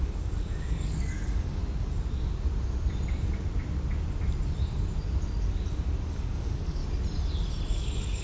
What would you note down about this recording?
On a beautiful sunny morning, the Hurtières forest big calm was immediately seductive. This explains why a recorder was left alone, hanged on a beech branch. This quiet recording includes dominant songs of the eurasian blackcap, the short-toed treecreeper and the yellowhammer (tsi-tsi-tsi-tsi-tsi-tih-tuh). More discreet are the common chiffchaff, the common chaffinch, the dunnock, the blackbird. Unfortunately, there's also planes, but this place was like that. Par un beau matin ensoleillé, le grand calme de la forêt des Hurtières s'est immédiatement annoncé séduisant. C'est de la sorte qu'un enregistreur a été laissé seul, accroché à la branche d'un hêtre. Cet apaisant témoignage sonore comporte les chants dominants de la fauvette à tête noire, le grimpereau des jardins et le bruant jaune (tsi-tsi-tsi-tsi-tsi-tih-tuh). De manière plus discrète, on peut entendre le pouillot véloce, le pinson, l'accenteur mouchet, le merle.